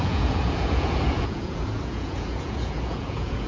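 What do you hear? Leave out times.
Low, steady rumble of road vehicles, changing abruptly a few times as the clips cut.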